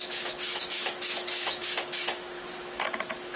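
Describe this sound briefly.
A fine-mist pump bottle of Morphe luminous setting spray being spritzed onto the face over and over.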